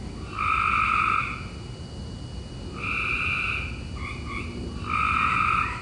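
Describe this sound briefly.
Frogs calling at night.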